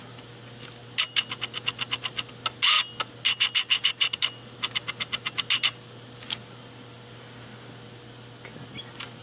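A rapid, even run of small sharp clicks, about seven a second, in three bursts, with a louder clatter among them, as plastic DIP IC sockets and a printed circuit board are handled; one or two single clicks follow.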